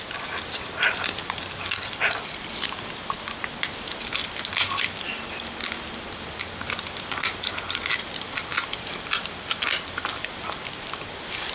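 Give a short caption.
Shetland sheepdog chewing a rawhide dental chew: irregular crunching bites and sharp clicks of teeth.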